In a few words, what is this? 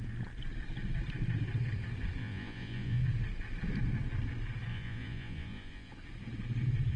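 water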